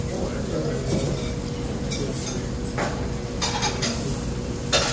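Restaurant dining-room background: a steady hum under faint murmur, with a couple of sharp clinks of dishes or cutlery, one about three seconds in and one near the end.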